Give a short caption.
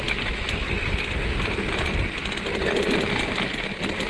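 A bicycle rolling along a concrete path: a steady low rumble of the tyres and wind on the microphone, with frequent small rattles and clicks from the bike.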